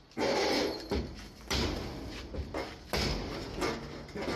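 Three heavy knocks on the car's sheet-metal rear body, about a second and a half apart, each dying away quickly: the damaged panel being struck as it is worked back into shape.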